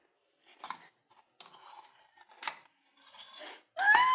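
Metal spoon stirring and scraping batter inside a stainless-steel mixer-grinder jar: scattered clinks and short scrapes. About four seconds in comes a louder, brief high-pitched squeal that rises and then falls.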